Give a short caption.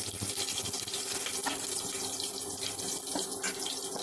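Curry leaves sizzling in hot tempering oil with cumin and mustard seeds in a steel pot: a loud hiss that slowly dies down.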